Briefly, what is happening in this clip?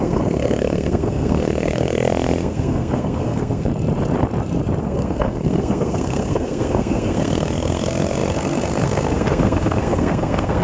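Motorcycle engine running while riding along, its pitch rising and falling in places with the throttle, under a steady rush of wind and road noise on the microphone.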